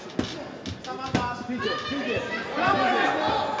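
Kickboxing strikes landing: two sharp smacks, about half a second and one and a half seconds in, under men's shouting in Greek in a large hall.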